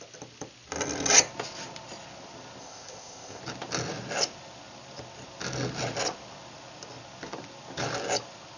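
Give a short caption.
Pocket knife blade drawn through the carbide slot of a Smith's Pocket Pal sharpener.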